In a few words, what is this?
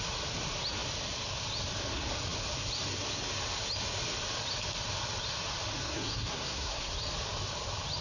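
bird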